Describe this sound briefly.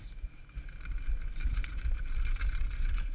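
Downhill mountain bike ridden fast over a rough dirt and leaf-covered trail: wind buffeting the microphone and a steady rumble from the bike over the ground, with sharp knocks and clatters from the bike over bumps a few times.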